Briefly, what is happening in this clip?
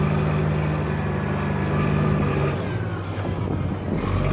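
Heavy diesel machinery running. First a dump truck's engine revs.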